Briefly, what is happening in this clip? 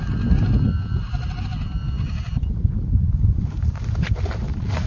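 Wind rumbling on the microphone, with the thin wavering whine of an Axial SCX24 micro crawler's small electric motor and gears, rising and falling as it crawls.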